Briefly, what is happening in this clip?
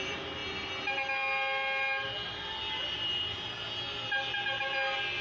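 Many taxi and city-bus horns honking together, overlapping held blasts of several different pitches over the steady noise of slow-moving traffic.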